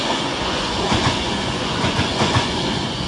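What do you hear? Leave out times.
Class 390 Pendolino electric train passing through the station without stopping, its wheels clattering rhythmically over rail joints.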